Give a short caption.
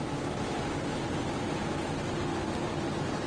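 Inside a former Tokyo Marunouchi Line subway car under way: a steady rumble of wheels on rail with a low hum from the running gear, heard from within the carriage.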